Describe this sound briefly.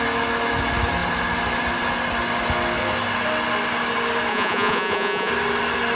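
Electric heat gun running steadily, its fan blowing with an even whoosh and a steady motor hum.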